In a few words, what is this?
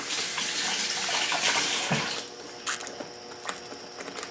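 simmering sauce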